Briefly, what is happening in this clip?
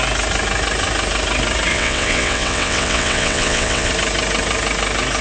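2008 Hyundai Porter II cargo truck's diesel engine idling steadily.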